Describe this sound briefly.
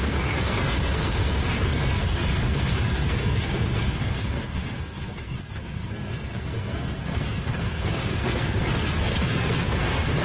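A Siemens ER20CF Eurorunner diesel locomotive gives a short single-note horn blast, the loudest sound here.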